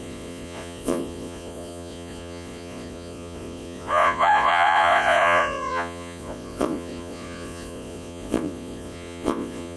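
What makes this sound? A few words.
rooster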